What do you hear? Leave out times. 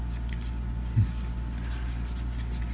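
Steady low electrical hum of room tone.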